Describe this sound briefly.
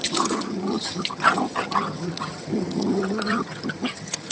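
A miniature schnauzer and a beagle play-wrestling.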